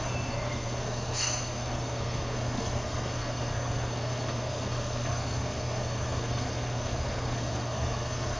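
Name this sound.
hum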